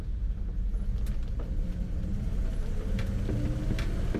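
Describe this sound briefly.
A 1977 Dodge D200's 318 two-barrel V8 running, heard from inside the cab as the truck drives.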